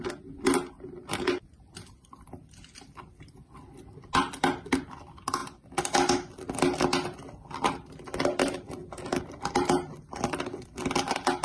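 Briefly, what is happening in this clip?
Close-up chewing of dry chalk.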